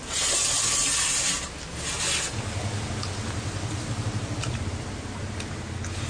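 Eating by hand from a steel plate: soft scrapes and squishes of fingers working rice, with a loud rustle about half a second in and a shorter one just after, then a low rumble.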